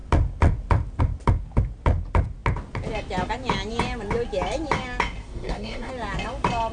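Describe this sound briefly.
Cleaver mincing meat on a chopping board.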